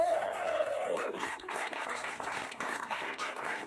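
A room of people clapping and applauding. A long, drawn-out call from a voice rises over the clapping in the first second or so.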